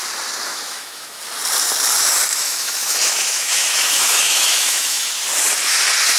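Skis hissing and scraping over hard, icy piste snow, mixed with wind rushing over the action camera's microphone; it gets louder about one and a half seconds in and swells again near the end.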